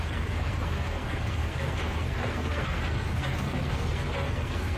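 Steady rain falling, with scattered individual drop hits, over a low steady rumble.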